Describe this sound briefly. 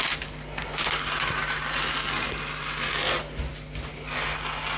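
Knife slicing through thin walnut veneer, with rustling of the veneer sheet: several scratchy cutting strokes.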